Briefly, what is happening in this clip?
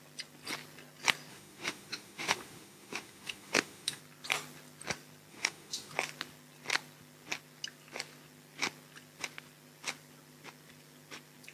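Close-miked chewing of crisp food.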